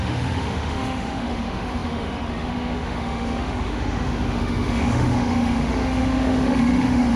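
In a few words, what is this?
fire truck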